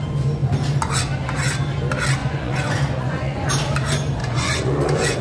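Cutlery scraping and clinking against a dish during a meal, in short irregular strokes several times a second, over a steady low hum.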